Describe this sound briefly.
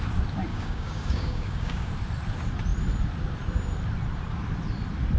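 Open-air ambience: a low rumble of wind on the microphone with scattered short, high bird chirps.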